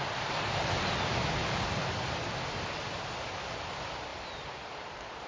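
Steady outdoor rushing noise of a coastal forest, fading out slowly.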